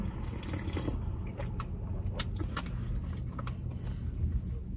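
Steady low rumble inside a car's cabin, with a few faint scattered clicks and rustles as a takeaway coffee is sipped and a doughnut is bitten into over a bag.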